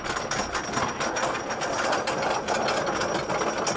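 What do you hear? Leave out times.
Great American Scream Machine's wooden roller coaster train rattling and clattering along its track at speed, a dense rapid chatter over a steady rush of noise.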